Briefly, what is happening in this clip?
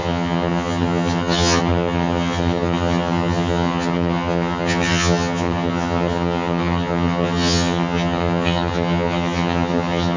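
Close-up eating sounds: chewing fries and fried chicken, with scattered short crunches and clicks from handling the food and its paper packaging. A steady low hum runs underneath.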